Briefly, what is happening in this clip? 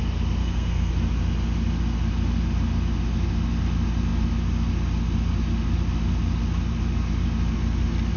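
Air conditioner running steadily in the room, a low hum with a few steady tones.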